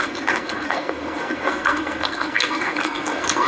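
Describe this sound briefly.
Close-miked eating: wet chewing and mouth smacks, with squelching as curry-soaked food is mixed and picked up by hand, in many short clicks and smacks.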